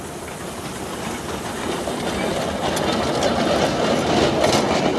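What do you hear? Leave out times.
Small narrow-gauge steam locomotive running towards and past close by, its wheels clattering on the track.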